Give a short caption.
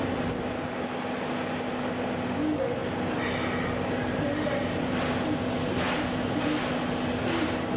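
Steady hum and hiss of a standing locomotive.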